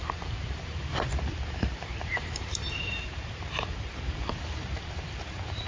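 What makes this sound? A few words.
forest ambience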